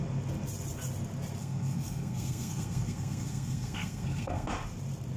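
Kitchen handling sounds as chicken and vegetable pieces are pushed onto a wooden skewer over a glass bowl: two sharp clicks close together about four and a half seconds in, over a steady low hum.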